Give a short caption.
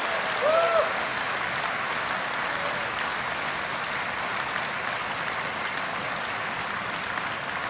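Large conference-hall audience applauding steadily after a line from the speech.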